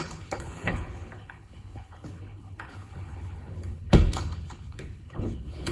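Clicks and knocks of a tall integrated kitchen fridge's cabinet door being handled and pulled open, with one sharp thump about four seconds in.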